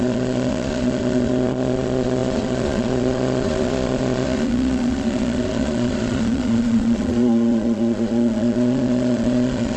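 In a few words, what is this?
motorcycle engine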